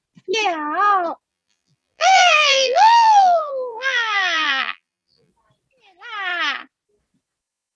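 A woman's voice giving Peking opera stage speech in a high, stylised delivery: three exclaimed lines with wide swooping pitch, the middle one longest and ending in a long falling slide, the calls and replies of a princess and her maid.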